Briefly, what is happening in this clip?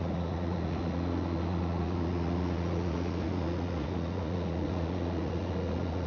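Semi truck's heavy diesel engine running steadily at highway cruising speed, with road and wind noise.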